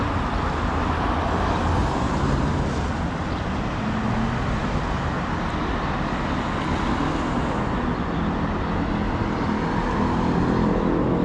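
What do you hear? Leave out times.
City street traffic: a steady wash of passing cars.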